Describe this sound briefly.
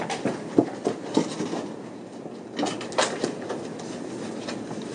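Footsteps and a chair being shifted and carried, a string of irregular knocks and clicks.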